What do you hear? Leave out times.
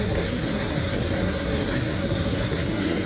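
Motorcycle engine running steadily while cruising, over a dense rush of wind and road noise.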